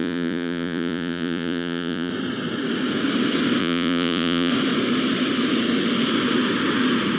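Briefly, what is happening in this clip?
Odoland screw-on canister camping stove being lit.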